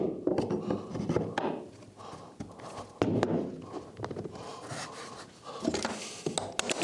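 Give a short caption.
A cordless drill-driver running screws through an MDF board into the wooden jig and cap blank in several short spurts, between knocks and scrapes of wooden pieces and tools being handled on the workbench.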